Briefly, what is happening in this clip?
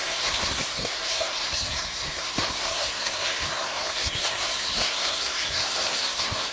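A small sumo robot's electric gear motors whining as it drives and pushes snow across paving tiles, cutting out briefly several times.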